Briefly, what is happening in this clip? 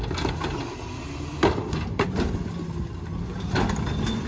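Mack LR rear-loader garbage truck with a McNeilus body: the cart tipper dumps a recycling cart with knocks and clatter.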